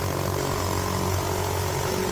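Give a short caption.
Hopped-up Predator 212cc single-cylinder four-stroke minibike engine (hemi head, flat-top piston, CL3 cam, Mikuni VM22 carb) running steadily under way, its pitch creeping slowly upward. Wind rushes over the microphone.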